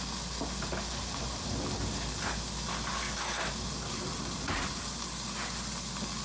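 Ribeye steak searing on its edge in hot bacon grease in a skillet: a steady sizzle with a few faint crackles, and one sharp click about three-quarters of the way through.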